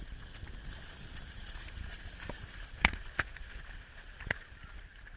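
Horses walking along a wet track, with wind rumbling on the microphone and a few sharp clicks, the loudest a little after two and a half seconds in.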